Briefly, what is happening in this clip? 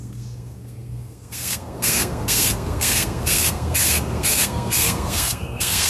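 Aerosol spray paint can being shaken.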